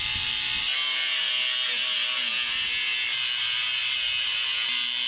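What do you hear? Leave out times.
Ridgid cordless angle grinder with a cut-off wheel slicing through a sheet-steel computer case panel: a steady, high-pitched whine with the hiss of the wheel biting the metal.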